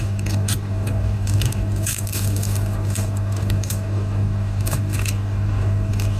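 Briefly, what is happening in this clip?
Scattered sharp clicks and ticks of broken glass being chipped off an iPhone X's back, over a steady low hum.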